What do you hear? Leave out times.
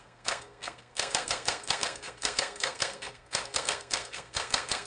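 Ward Cartridge AC electric typewriter being typed on: fast runs of sharp key strikes in bursts.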